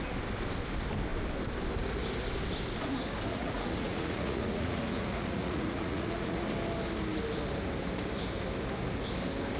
City Street Ambience
A field recording took with two Samson CO2 in a narrow spaced pair arrangement from a balcony at the 1st floor in Roma, Italy.